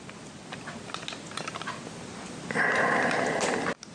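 Small clicks and taps of armour pieces being handled and snapped onto a Saint Seiya action figure, followed near the end by about a second of louder rustling.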